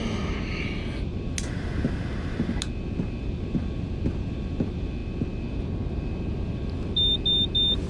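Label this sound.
cockpit alarm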